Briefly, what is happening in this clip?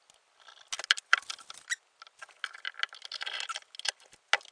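Irregular small clicks and light metallic clinks of electric motor parts and a screw being handled and fitted during hand reassembly.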